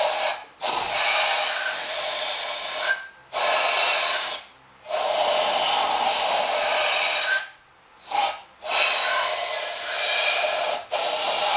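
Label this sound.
air blow gun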